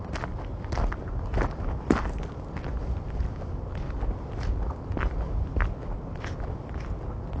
Mariánské Radčice, Tschechien - night walk
on my way back to Mariánské Radčice, night ambience with dogs (Sony PCM D50, Primo EM172)
Mariánské Radčice, Czechia